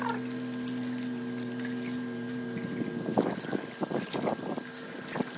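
Water from a garden hose spraying and splashing onto a mat on a wet concrete floor, the splashing growing more distinct in the second half. A steady low hum runs underneath and fades about halfway.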